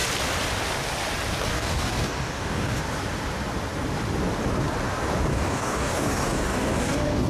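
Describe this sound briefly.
A swimmer diving into a fast-flowing irrigation canal.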